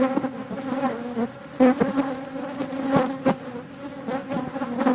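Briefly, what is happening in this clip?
Many bees buzzing close around a phone in a defensive attack, the buzz wavering in pitch and swelling and fading as they pass. Frequent sharp clicks come through as bees strike the phone.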